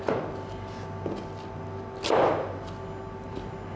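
Kitchen knife chopping a green apple on a plastic cutting board: a light knock shortly in, a faint one, then a single loud chop a little past two seconds in.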